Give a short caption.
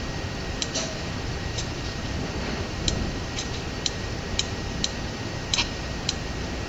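Computer mouse clicking: about twenty short, faint clicks at irregular spacing, some in quick pairs like double-clicks, over near silence.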